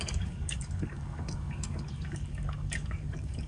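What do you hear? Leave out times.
A person chewing mouthfuls of pasta with ground beef, faint, with many small clicks throughout and a low steady hum underneath.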